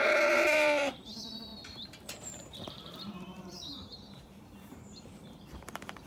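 A Zwartbles sheep bleats once, loud and wavering, for about a second. Faint bird chirps follow, and a single soft thump comes near the end.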